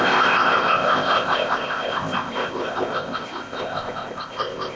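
Audience laughing at a joke, loud at first and dying away over several seconds. Near the end, a gull-like squawking call starts.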